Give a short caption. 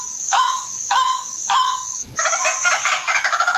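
White-breasted waterhen lure-call recording.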